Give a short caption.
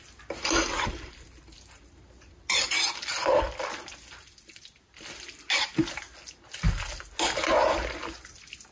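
Metal serving spoon stirring a thick mix of ground beef, bacon, cheese and tomatoes in a slow cooker's stoneware crock.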